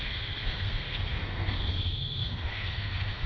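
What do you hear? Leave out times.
Sport motorcycle engine running steadily while cruising, with wind rushing over the helmet-camera microphone.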